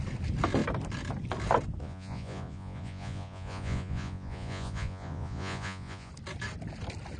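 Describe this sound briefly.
Wind buffeting the microphone over water sloshing against a small bamboo-outrigger fishing boat, with scattered knocks and splashes.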